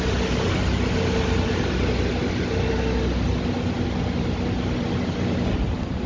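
Nissan March windshield washer pump motor running with a steady hum while no water sprays from the nozzles, over a steady low rumble.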